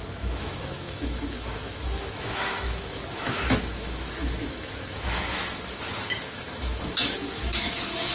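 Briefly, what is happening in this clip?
Pork and onion flower stalks sizzling in a steel wok, with a few light clicks.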